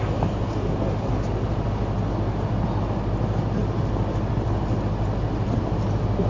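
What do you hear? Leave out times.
A steady low rumble runs at an even level throughout, with a few faint ticks above it.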